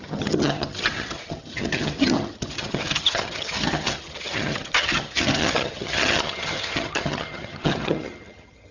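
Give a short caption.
Black plastic parcel wrap and packing tape crinkling and tearing as a package is opened by hand, in irregular bursts, with a cardboard box being handled.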